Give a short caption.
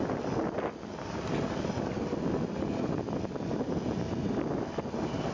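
Align T-Rex 250 micro electric RC helicopter hovering.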